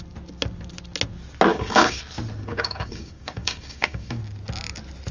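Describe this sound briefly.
Small metal clicks and clacks as a riveting pliers presses a rivet and a red metal card-holder frame is handled on leather.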